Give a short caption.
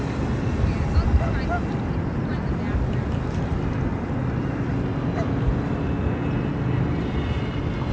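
Electric motor and propeller of a radio-controlled floatplane whining steadily in flight.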